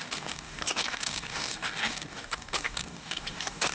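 Rustling and crunching with many light clicks and knocks as someone moves onto an aluminium ladder to climb down into a dirt pit, with a sharper knock near the end.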